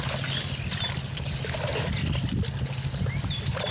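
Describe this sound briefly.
Pond water sloshing and splashing as people wade through thick water hyacinth.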